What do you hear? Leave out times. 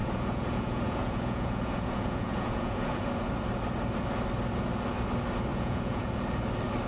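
Cessna 182's engine and propeller droning steadily in the cabin during the climb, with a faint steady high-pitched tone above the drone.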